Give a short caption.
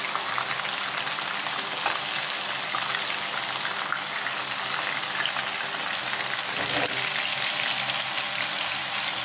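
Chicken and vegetable shashlik pieces shallow-frying in hot oil in a pan: a steady sizzle, the oil well heated and the frying in full swing.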